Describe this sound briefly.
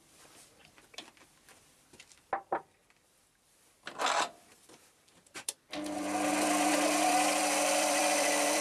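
Mini metal lathe: a few clicks and knocks as the three-jaw chuck is tightened with its key.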